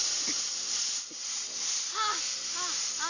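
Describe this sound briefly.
Loud, steady hiss of smoke gushing from a smoke-producing device.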